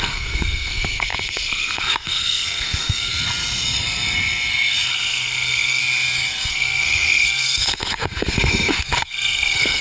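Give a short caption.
Zip line trolley pulleys running along a steel cable, a steady high whine that grows louder as the ride picks up speed.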